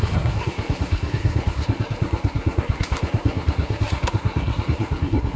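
Vehicle engine running with a fast, even low pulsing.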